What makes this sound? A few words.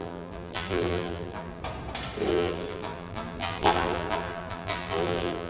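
tray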